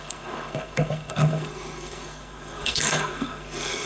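Small clicks and taps of tools being handled at a fly-tying bench, with one sharp, louder click about three seconds in.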